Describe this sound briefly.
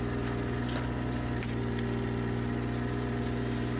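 Hitachi mini excavator's diesel engine running steadily under load while the bucket pushes and digs at a poplar tree's trunk and roots.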